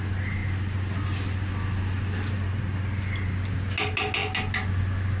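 Wooden spatula stirring a liquid coconut-milk mixture in a stainless steel pan, then knocked about five times in quick succession against the pan a little past the middle, each knock making the steel ring briefly. A steady low hum runs underneath.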